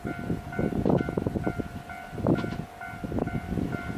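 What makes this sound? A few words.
crossing bell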